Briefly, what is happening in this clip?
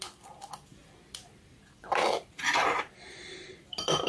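Metal teaspoon stirring thickener powder into wine in a wine glass, clinking against the glass.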